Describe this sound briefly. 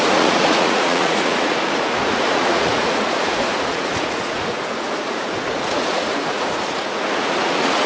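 Ocean surf.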